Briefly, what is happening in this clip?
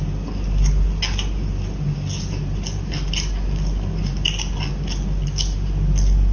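A person chewing food, with frequent small sharp mouth clicks and smacks. A steady low hum runs underneath.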